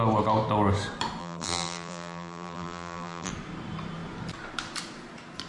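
A man's voice briefly at the start, then a metal spoon tapping and clinking against a ceramic bowl while eating: a handful of sharp, spaced-out clinks, the loudest about one and a half seconds in.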